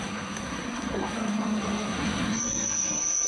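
A motor vehicle's engine running close by, growing louder, with a thin high squeal for about the last second.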